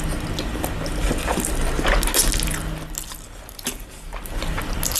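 Close-miked mouth sounds of a person eating carbonara noodles: slurping and chewing with scattered wet clicks and smacks, easing off briefly past the middle.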